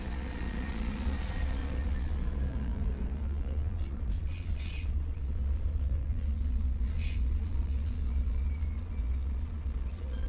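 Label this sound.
road traffic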